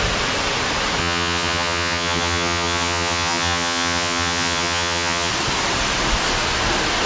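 Waterfall close by: falling water making a steady, loud, even rush with no breaks.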